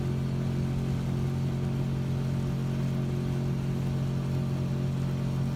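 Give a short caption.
Small outboard motor running steadily at one constant pitch.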